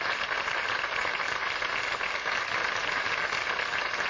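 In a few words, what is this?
applause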